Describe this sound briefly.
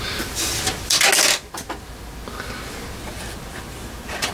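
Handling noises from small objects being picked up and moved.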